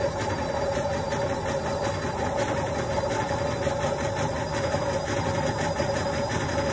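Indesit front-loading washing machine on its spin cycle, the drum spinning at full speed: a steady whine at one pitch over a low rumble.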